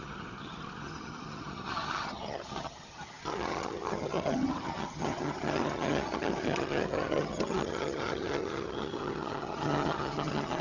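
Handheld butane gas torch, its flame hissing and fluttering as it is played over whole lamb carcasses, with a few sharp clicks. The flame noise grows fuller about three and a half seconds in.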